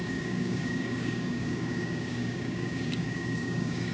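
Steady room noise: a low hum and hiss with a faint, constant high-pitched whine.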